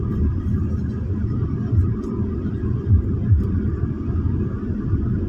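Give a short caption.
Steady low rumble of a car's engine and tyres on a concrete road, heard from inside the cabin.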